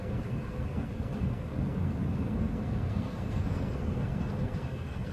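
Steady low rumble of a cruise ship underway, with a faint steady machinery hum over it.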